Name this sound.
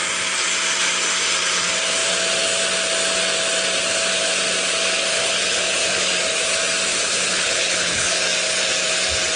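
orbital sander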